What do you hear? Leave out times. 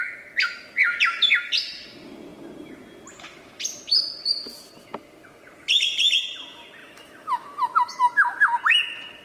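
Superb lyrebird singing: a long run of loud, varied phrases in short bursts with brief pauses between them, with sweeping rising and falling whistles, sharp squawks and a quick falling series of notes.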